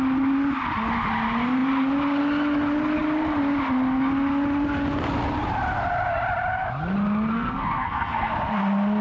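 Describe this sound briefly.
Infiniti G35's V6 engine held high in the revs while the car drifts, its pitch dipping and climbing, with tyres squealing on the pavement.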